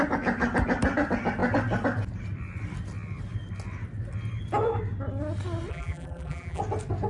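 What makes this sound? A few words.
chicken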